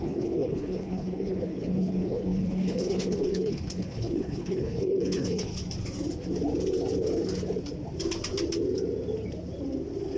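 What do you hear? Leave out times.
Sialkoti pigeons cooing.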